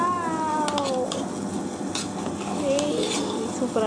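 A metal ladle stirring and mashing freshly pressure-cooked rice and moong dal in an aluminium pressure cooker, with short scraping clicks against the pot. A brief voice-like tone falls in pitch during the first second.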